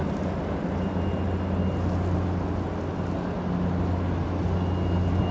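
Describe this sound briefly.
A ship's engine running with a steady low hum as a tour boat manoeuvres to come alongside the pier.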